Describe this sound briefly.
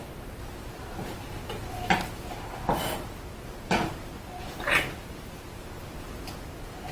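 Kitchen utensils knocking and clicking during food preparation.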